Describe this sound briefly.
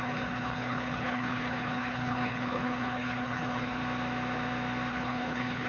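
Predator 62323 wood chipper's single-cylinder gasoline engine running steadily at full throttle, with scattered sharp cracks as branches are chipped.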